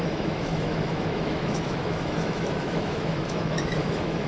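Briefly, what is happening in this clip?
Police patrol car at about 140 mph, heard from inside the cabin: a steady, loud drone of engine, tyres and wind.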